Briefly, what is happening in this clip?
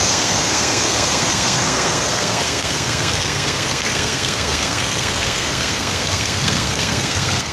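Heavy rain falling steadily, with rainwater pouring off roof edges.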